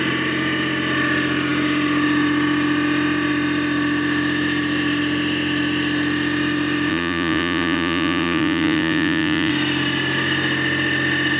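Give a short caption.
Engine-driven portable hydraulic tubewell drilling machine running steadily: a constant hum with a higher steady tone on top.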